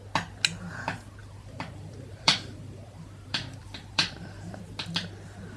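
About a dozen soft, sharp clicks and pats at irregular intervals from fingers working liquid foundation onto the face and hands, with a faint steady hum underneath.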